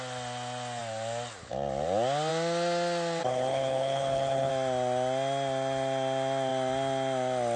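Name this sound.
chainsaw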